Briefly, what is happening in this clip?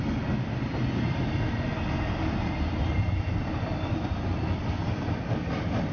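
CSX double-stack intermodal freight train rolling past at speed: steady rumble of steel wheels and well cars on the rails, with light knocks from the wheels over the track.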